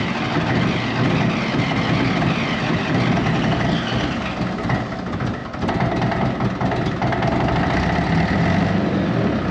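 Old 554 tractor's engine running just after a cold start, kept going with Aerostart starting fluid sprayed into its air intake. It dips briefly about five seconds in, then picks back up and runs on steadily.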